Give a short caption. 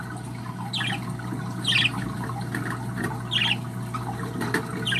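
Baby budgerigar chicks peeping.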